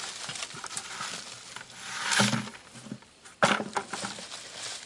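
Dry wood chips and bark rustling and crackling as hands shift them around in a steel tire-rim forge, with a sharp knock about three and a half seconds in.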